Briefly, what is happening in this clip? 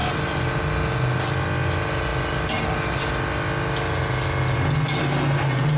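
Fried bitter gourd slices being scooped out of hot oil with a metal skimmer: a steady sizzle of the oil, with the skimmer clinking against the steel pan and strainer several times, over a steady hum.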